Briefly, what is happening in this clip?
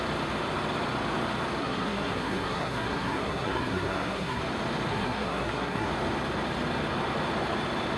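Steady outdoor traffic rumble and hiss.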